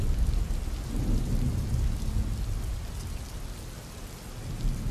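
Thunder rumbling over steady rain. A deep rumble rolls in at the start and dies away over a few seconds, with a smaller swell near the end.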